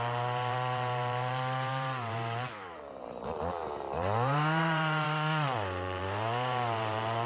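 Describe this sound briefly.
Stihl MS170 two-stroke chainsaw, fitted with an aftermarket HIPA carburetor, cutting through a dead fir log.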